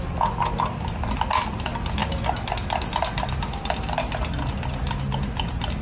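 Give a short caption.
A wooden stirring stick clinks and scrapes against the inside of a small glass jar as paint is stirred, in an irregular run of light clicks and taps.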